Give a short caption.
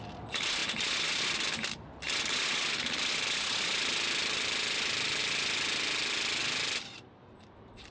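Cordless impact wrench hammering on a drive shaft bolt as the drive shaft is being unbolted for removal.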